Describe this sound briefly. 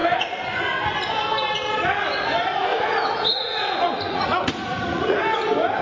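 Basketball game in a gym: voices of players and spectators calling out, with a ball bouncing on the hardwood floor in a few sharp knocks, all echoing in the large hall.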